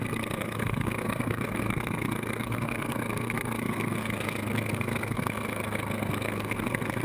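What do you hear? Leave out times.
Ducati 1098S sportbike's L-twin engine running at road speed, under a steady rush of wind on the microphone.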